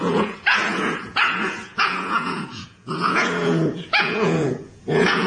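Husky puppy barking and growling in a run of about eight short calls, one after another with brief gaps.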